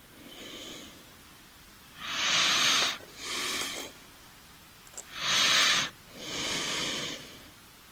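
Close breathing: two slow breaths, each a louder rush of air followed by a softer one, with a small click in between.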